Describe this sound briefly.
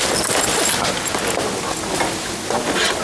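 Backpack being rummaged through.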